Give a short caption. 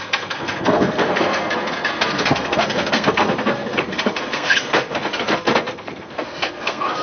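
Mosley guillotine scrap shear running, with sheared pieces of 5052 aluminum clattering out of its discharge chute: a dense, irregular run of metal-on-metal bangs and rattles.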